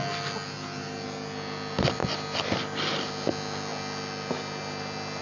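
Steady electrical hum and buzz from an electric guitar amplifier left on with the guitar plugged in. A few knocks and rubs from the camera being handled come about one and a half to three seconds in.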